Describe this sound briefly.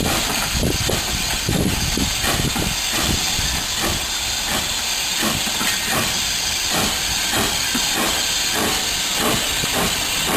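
Small steam tank locomotive chuffing as it pulls a coach away.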